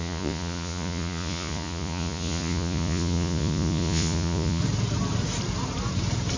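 Indistinct voices over a steady low rumble, which grows a little louder for a few seconds midway, with a couple of brief clicks.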